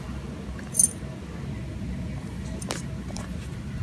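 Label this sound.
dog tags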